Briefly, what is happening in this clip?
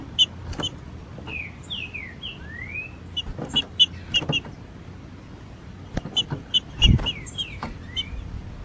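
Trinca-ferros (green-winged saltators) singing.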